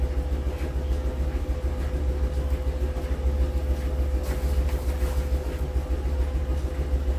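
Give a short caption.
Steady low hum with a constant faint tone running underneath, broken by a few light clicks and taps.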